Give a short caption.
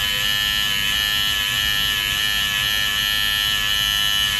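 Electric hair clippers running with a steady high buzz while lining up a hairline.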